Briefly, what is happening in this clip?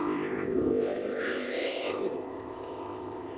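Several cars accelerating hard one after another, each engine revving up in pitch through the gears and dropping back at the upshifts.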